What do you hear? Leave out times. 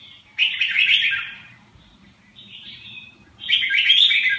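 Red-whiskered bulbul singing in a cage.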